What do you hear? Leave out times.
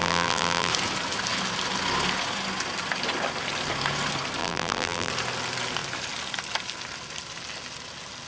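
A Holden Colorado 4WD ute's engine pulling on a muddy track, with its tyres working through wet mud.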